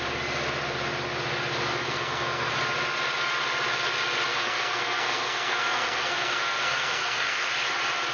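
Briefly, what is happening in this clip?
Southern Pacific SD40T-2 diesel locomotives working hard up a steep grade, their turbocharged EMD V16 engines running loud and steady as they pass.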